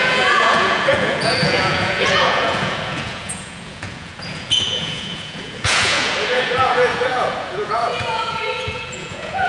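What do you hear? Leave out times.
Several players' voices calling out in a large echoing sports hall, with balls bouncing on the court floor.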